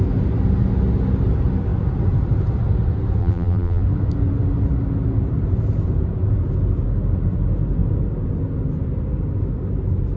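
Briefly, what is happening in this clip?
Cabin sound of a VW Tiguan 2.0 TDI, a four-cylinder turbodiesel, driving at motorway speed: a steady low engine drone with tyre and road rumble.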